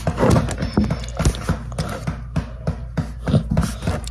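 Phone microphone handling noise as a toddler grabs at the phone and jostles it: irregular knocks, taps and rubbing, with a heavy thump about half a second in and another sharp knock a second in.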